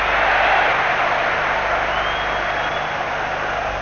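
Football stadium crowd noise, a steady wash of many fans' voices that slowly fades after a near miss on goal.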